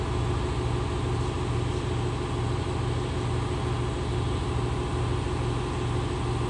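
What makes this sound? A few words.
machine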